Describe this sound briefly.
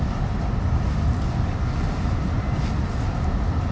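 Steady low rumble of city street traffic, with no single event standing out.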